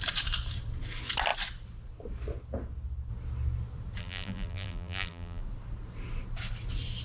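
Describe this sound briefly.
Hook-and-loop (Velcro) battery straps ripped open and pressed back down in several rasping bursts.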